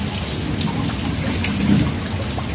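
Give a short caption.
Steady rain falling on standing water and a flooded concrete floor, a dense patter of small drop ticks.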